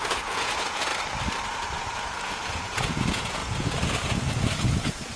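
Toy R/C car's small electric drive motor and gears running as it drives on asphalt, on a battery that is running flat. A louder low rumble comes in about two and a half seconds in and stops near the end.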